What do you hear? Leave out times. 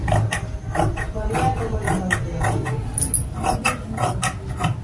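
Large steel tailor's scissors snipping through cotton blouse fabric: a quick run of blade clicks as the sleeve is cut out.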